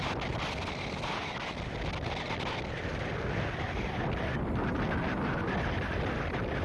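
Wind rushing and buffeting the microphone of a camera filming from a moving vehicle, over the steady low rumble of the vehicle travelling on the road.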